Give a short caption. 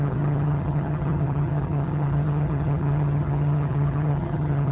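1969 Porsche 911T's air-cooled flat-six engine running at a steady cruise, heard from inside the cabin, its drone holding one pitch throughout.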